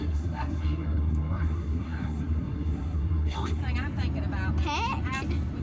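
Steady low rumble of road and engine noise inside a moving car's cabin, with faint voices talking about halfway through.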